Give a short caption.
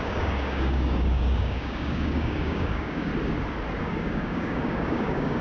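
Steady city-street traffic noise.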